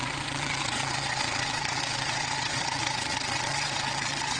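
Yamaha 90 hp four-stroke outboard, a four-cylinder engine, idling steadily on a hose-fed flushing muff, with water splashing off the lower unit.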